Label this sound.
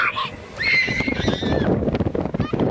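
people shrieking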